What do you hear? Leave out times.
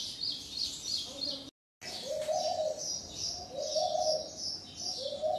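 Small birds chirping in rapid high trills.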